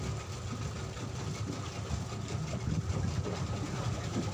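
Motor of a fiberglass glass-bottom tourist boat running steadily, heard from on board.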